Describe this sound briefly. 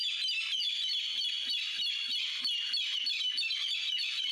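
Barred rail calls: a continuous, rapid run of high, closely packed notes. The sound is loud throughout.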